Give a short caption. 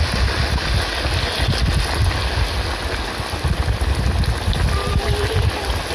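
Battered breadfruit slices deep-frying in a wok of hot oil.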